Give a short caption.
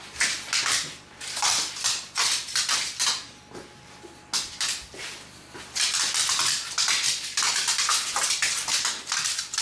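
A dog's claws clicking and tapping on a laminate floor as it prances and turns about, impatient for its food.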